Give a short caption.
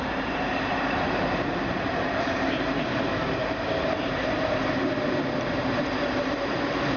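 ScotRail Class 334 electric multiple unit drawing slowly into the platform, a steady rumble with a hum and a faint tone that falls slightly as it slows, growing a little louder as it approaches.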